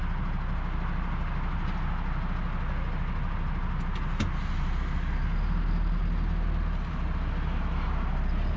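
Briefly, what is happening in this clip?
MAN TGX truck's diesel engine running as the truck drives at low speed, heard from inside the cab as a steady low drone.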